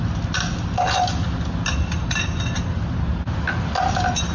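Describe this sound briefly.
Hand wrenches on the LSJ Ecotec's 18 mm cam gear bolts: scattered sharp metallic clicks and clanks as the tools are fitted and the cam gears are broken loose.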